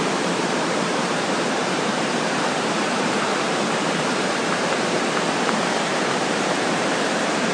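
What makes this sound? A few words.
waterfall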